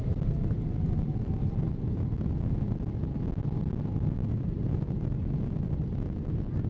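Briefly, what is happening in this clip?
Airliner's jet engines heard from the cabin over the wing.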